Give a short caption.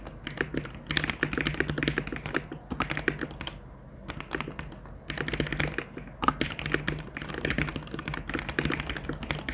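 Mechanical keyboard fitted with Gateron Ink V2 switches being typed on fast and continuously: a dense run of keystroke clacks with a few brief pauses.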